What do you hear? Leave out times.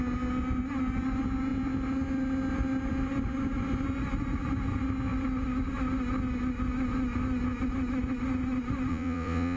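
Onboard sound of an RC hydroplane's gas two-stroke engine running at high, nearly steady revs over a rush of water and wind.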